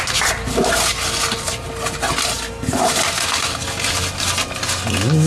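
A hand rummaging among paper slips in a plastic bin: irregular rustling and crackling. Near the end a short low tune steps upward in pitch.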